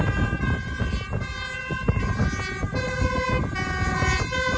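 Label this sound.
siren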